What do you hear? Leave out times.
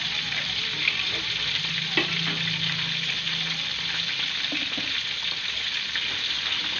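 Flour-coated chicken pieces sizzling steadily as they fry in hot oil in a wok, with now and then a light click of tongs turning them.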